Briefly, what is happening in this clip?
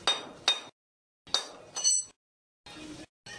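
Steel pieces clinking and knocking as they are handled and set down on concrete, each hit ringing briefly with a high metallic tone. The clinks come in short clusters broken by several abrupt silences.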